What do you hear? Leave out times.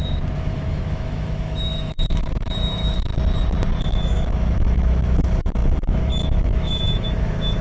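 Heavy-haul truck's diesel engine running with a steady low rumble as it pulls a long multi-axle trailer slowly past.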